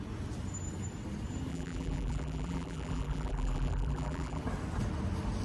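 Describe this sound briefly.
City street ambience: a steady low hum of road traffic with cars passing.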